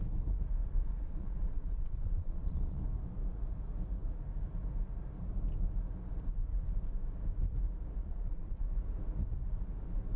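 Steady low rumble of tyre, engine and wind noise inside a car's cabin while driving at motorway speed.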